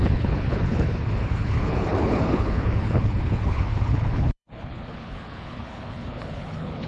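Royal Enfield Himalayan 411's single-cylinder engine running at low speed with wind buffeting the microphone. It cuts off suddenly about four and a half seconds in, leaving a much quieter outdoor background.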